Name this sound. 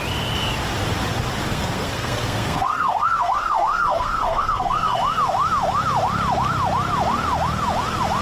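siren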